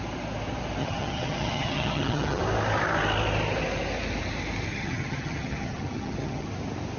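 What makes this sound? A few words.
river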